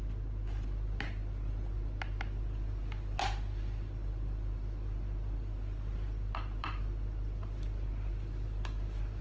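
Scattered light clicks and knocks, a few seconds apart and the loudest about three and a half seconds in, from handling a plastic jar of aloe vera gel, with a faint steady low hum underneath.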